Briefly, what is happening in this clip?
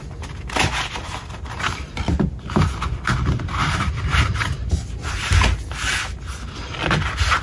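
Rustling and scraping of an oil-finish tin cloth and nylon wallet being handled, with plastic cards slid into its slots, in many short irregular scratches and clicks.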